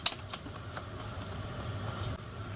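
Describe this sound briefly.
Small steel valve-gear parts, a vibrating lever with its bush and pin, handled and fitted by hand, giving a few light metallic clicks.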